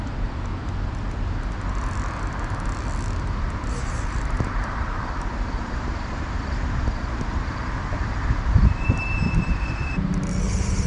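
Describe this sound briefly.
Wind rumbling on the microphone.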